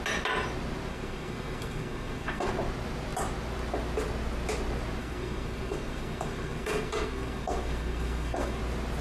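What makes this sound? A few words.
mixing bowl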